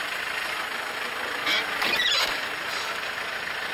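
Steady vehicle and street noise around a police jeep, with a short soft noise and then a louder half-second noise about two seconds in.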